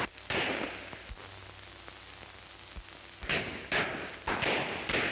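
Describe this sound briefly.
Gunfire in a gunfight.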